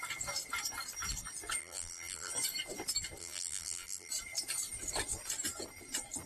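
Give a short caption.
Hooves of a team of two small horses clip-clopping as they pull a wagon over packed snow, with the harness and wagon fittings jingling and clinking.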